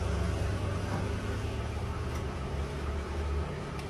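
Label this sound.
traffic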